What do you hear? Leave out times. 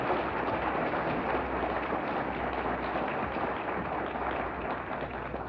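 Audience applauding.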